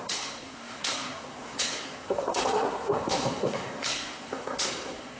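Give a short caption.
Live experimental sound performance.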